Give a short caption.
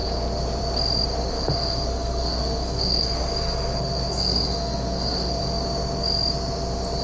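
Insect chorus in summer woods: a steady high-pitched trill that swells slightly at regular intervals.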